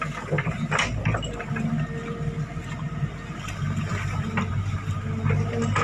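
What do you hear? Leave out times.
Hydraulic excavator engine running steadily while the bucket digs through wet mud, with sloshing, squelching mud and a few sharp knocks of the bucket.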